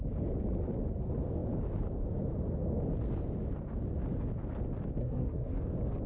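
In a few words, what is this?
wind noise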